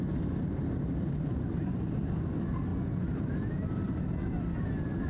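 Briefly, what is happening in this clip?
Steady rumble of a Boeing 767-300's twin jet engines at climb power, heard inside the cabin just after takeoff.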